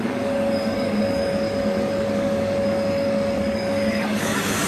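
Dyson DC04 Absolute Plus dual-cyclone upright vacuum cleaner running on carpet: a steady rush of air with a constant whine. A little over four seconds in, the whine drops out and the rush of air turns broader and hissier.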